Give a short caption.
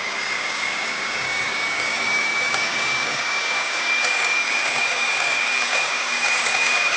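Electric hand mixer running, its beaters whisking eggs and sugar in a glass bowl until foamy.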